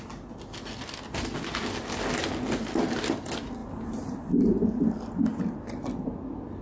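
Tissue paper rustling and crinkling as a sneaker is lifted out of its shoebox. A few soft thumps follow about four and a half seconds in.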